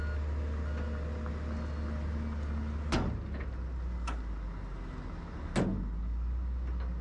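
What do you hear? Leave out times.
Heavy truck diesel engine running, its revs rising and falling in stretches.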